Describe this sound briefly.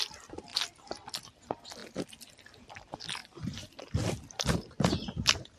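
Close-miked eating sounds of a person chewing mouthfuls of rice and curry eaten by hand.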